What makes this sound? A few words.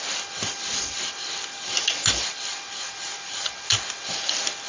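brayer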